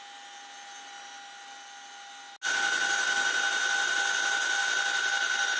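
CH-47 Chinook's twin turboshaft engines and rotors running, heard from inside the helicopter cabin as a steady high whine over a rushing noise. About two seconds in it cuts to a much louder whine.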